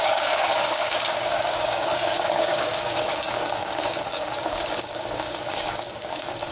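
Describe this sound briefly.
Egg being beaten in a bowl: a utensil clicks rapidly against the bowl, with a few sharp knocks on the rim.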